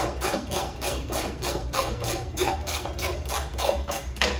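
Hand socket ratchet clicking in a steady rhythm, about four or five clicks a second, as a fender bolt is backed out; the clicking stops near the end.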